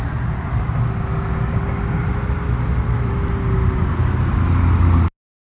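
Steady low rumble with a faint held hum, cutting off suddenly about five seconds in.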